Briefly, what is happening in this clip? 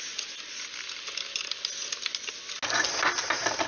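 Steel gears and an axle shaft of a Peerless MST transaxle clicking and clinking against each other and the aluminium case as they are fitted by hand, in scattered sharp metallic clicks.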